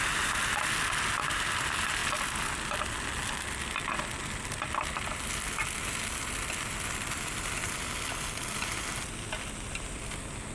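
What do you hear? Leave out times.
Food frying, a continuous sizzle with scattered crackles.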